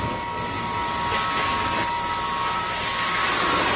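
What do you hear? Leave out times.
Truck-mounted hot water extraction carpet cleaner's floor wand drawing suction as it is pulled across carpet.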